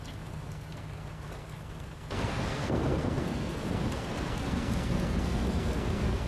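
Heavy rain falling hard, an even hiss over a deep low rumble. About two seconds in, the sound jumps suddenly to louder, fuller rain.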